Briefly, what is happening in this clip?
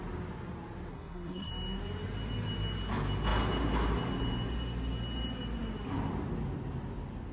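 Diesel engines of Liebherr telehandlers running and working under load.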